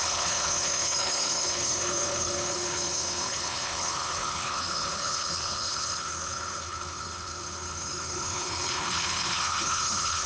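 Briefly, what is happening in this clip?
T-REX HK450 electric RC helicopter hovering, its Turnigy 2836 brushless motor, gears and rotors giving a steady high-pitched whine.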